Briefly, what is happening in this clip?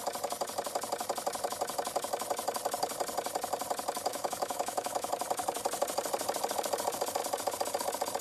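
Bing Vesuv toy steam engine, about 1903, running steadily under steam: a fast, even ticking and chuffing from its small horizontal engine and flywheel.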